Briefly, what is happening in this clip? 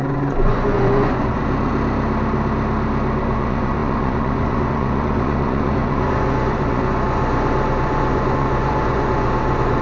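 Farm tractor engine running, heard from inside the cab while the hydraulics tip the trailer.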